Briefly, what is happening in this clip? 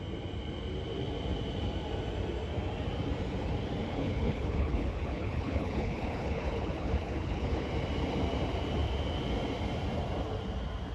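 Melbourne suburban electric trains.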